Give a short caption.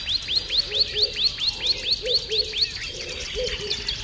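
Dawn bird chorus in African bush: several birds calling over one another.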